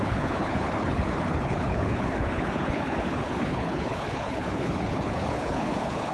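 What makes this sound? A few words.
ocean surf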